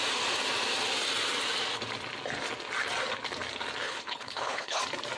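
Hot caramel sizzling and hissing as it hits the boiling milk mixture in a saucepan, loud at first and fading away over about two seconds. Then scattered light clicks and scrapes of a spoon stirring the pan.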